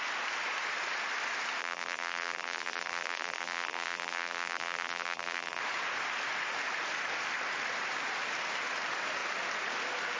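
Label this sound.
applause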